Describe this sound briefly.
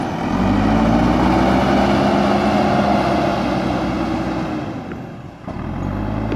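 JCB backhoe loader's diesel engine running hard.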